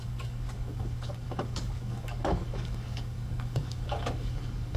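Footsteps and light knocks on a boat's deck, scattered and uneven, the loudest about halfway through, over a steady low hum.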